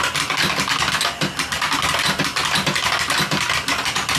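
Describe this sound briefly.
Fast, continuous typing on a bolt-modded 1992 IBM Model M Space Saving Keyboard with buckling-spring switches: a dense clatter of key clicks with a few brief pauses.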